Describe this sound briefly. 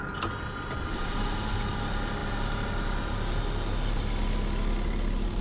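Nissan minivan pulling away slowly over a grass field, its engine running and tyres rolling.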